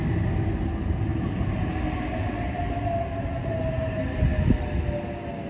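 Outer-suburban Tangara (H-set) electric train pulling slowly into the platform, with wheels rumbling on the rails and a whine that falls gently in pitch as it slows. Two short sharp knocks sound, one just after the start and one about four and a half seconds in.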